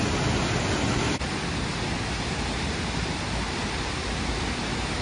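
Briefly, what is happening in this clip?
Muddy storm runoff cascading down a steep rock-cut slope as a waterfall, a steady rushing of falling water.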